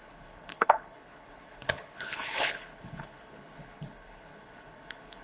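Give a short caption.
Small sharp clicks and taps at a computer desk.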